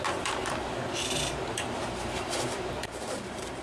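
Several light clicks and a brief scrape as small metal engine parts and tools are handled, over a low steady room hum.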